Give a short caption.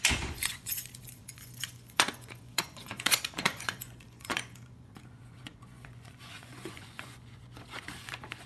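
Keys jangling and clicking at the lock of an aluminium post office box, the small metal door opening, and envelopes and a padded mailer rustling as they are pulled out: a string of sharp metallic clicks and paper rustles over a steady low hum.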